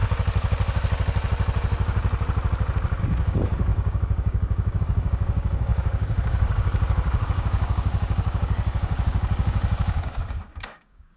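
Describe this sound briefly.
Yamaha XT660Z Ténéré's single-cylinder four-stroke engine running steadily under way.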